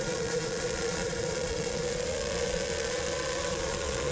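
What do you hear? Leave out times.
FPV racing drone's electric motors and propellers whining at a steady pitch, heard through the drone's onboard camera.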